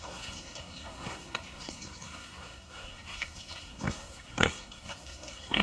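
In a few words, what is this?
pig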